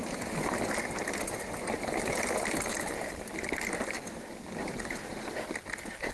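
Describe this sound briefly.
Mountain bike riding fast down a rough dirt trail: a steady rush of tyre noise on loose dirt, broken by frequent clicks, knocks and rattles as the bike jolts over bumps and roots.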